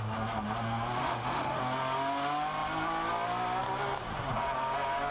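S54 3.2-litre straight-six in an E36 BMW M3 race car under hard acceleration, heard from inside the stripped cabin. The revs climb, drop sharply with an upshift about four seconds in, then climb again and drop once more near the end.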